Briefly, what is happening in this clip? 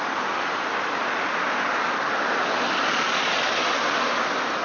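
Street traffic noise from passing cars.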